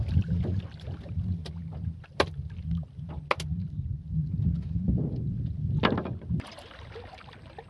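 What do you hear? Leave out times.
Water sloshing beside a small wooden boat.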